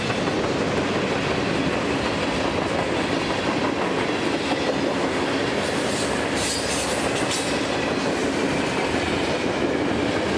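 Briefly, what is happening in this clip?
Mixed freight train of hoppers, boxcars and tank cars rolling past: a steady rumble and clatter of steel wheels on the rails, with a few brief high-pitched screeches from the wheels now and then.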